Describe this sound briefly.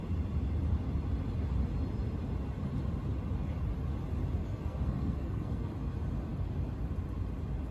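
Freight train of tank-container wagons rolling past at steady speed.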